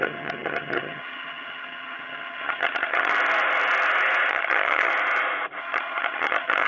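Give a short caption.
Cobra 29 LTD CB radio's speaker giving out steady receiver static with a low hum under it, the squelch open on an empty channel.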